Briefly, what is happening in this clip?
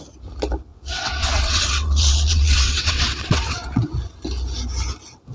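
Hands crushing and crumbling soft, powder-coated cement blocks in a tub of loose powder: irregular dry crunching, scraping and powdery crumbling with occasional sharp cracks.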